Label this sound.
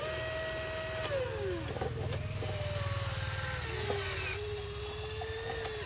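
RC toy motor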